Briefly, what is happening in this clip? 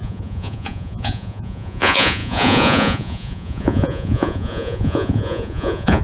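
Scattered metallic clicks, taps and scrapes as a hex key turns bolts and the button press frame is handled on its base plate.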